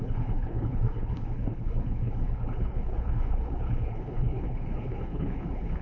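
Steady low mechanical hum and rumble of commercial kitchen machinery, unbroken throughout.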